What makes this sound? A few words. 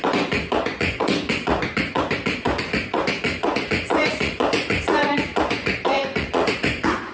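tap shoes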